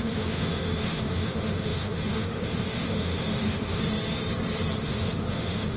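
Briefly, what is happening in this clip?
Gravity-feed airbrush spraying paint in short, repeated bursts of hiss over a steady low hum.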